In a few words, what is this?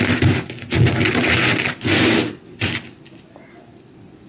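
beads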